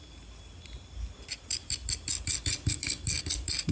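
Small metal nut and washer clicking against a 3 mm bolt as the nut is threaded on by hand. It is mostly quiet at first, then from about one and a half seconds in comes a quick run of tiny metallic clicks, several a second.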